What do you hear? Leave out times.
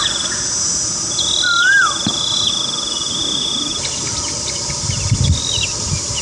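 Countryside ambience.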